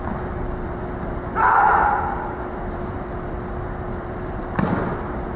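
Throws and falls on a wrestling mat in a large, echoing gym hall with a steady hum. There is a loud burst about one and a half seconds in and a sharp slap about four and a half seconds in.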